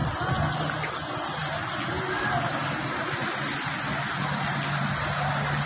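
Rain and floodwater on a flooded street, an even hiss of water, with a steady low hum underneath.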